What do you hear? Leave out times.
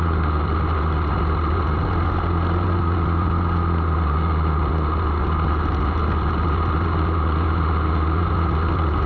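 500 mini sprint race car's engine running hard at racing speed, heard from on board the car.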